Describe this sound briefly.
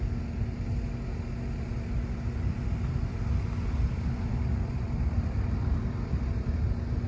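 Steady street traffic rumble, with a low steady hum over it.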